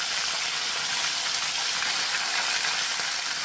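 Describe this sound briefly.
Whole croakers deep-frying in hot oil in a skillet.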